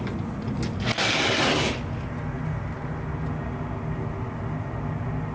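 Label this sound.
rustle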